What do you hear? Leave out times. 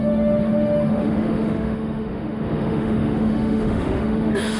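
Metro train pulling out of an underground station platform: a loud steady rumble with a low hum, a whine rising in pitch as it gathers speed.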